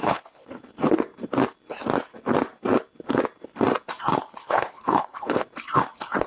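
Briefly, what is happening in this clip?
A person crunching hard ice in the mouth, close to a clip-on microphone.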